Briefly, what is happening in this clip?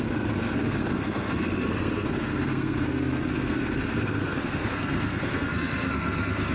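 Triumph Scrambler 1200 XC's 1200 cc parallel-twin engine running on the move, its revs climbing and dropping several times as the bike accelerates, shifts and eases off, over a steady haze of wind and road noise.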